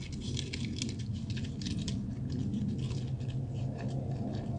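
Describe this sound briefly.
A Samoyed chewing and crunching a sheet of dried seaweed (gim), with many small crisp crackles throughout, over a low steady hum.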